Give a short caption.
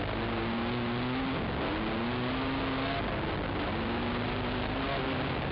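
Racing quad's engine heard from the machine itself, its pitch climbing and dropping back several times as the throttle is worked along a rough trail, over a steady rushing noise.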